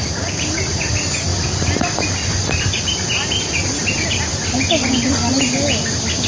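Insects chirping in a steady high buzz, with a run of short repeated chirps joining from about two and a half seconds in. A single sharp click about one and a half seconds in is the loudest sound.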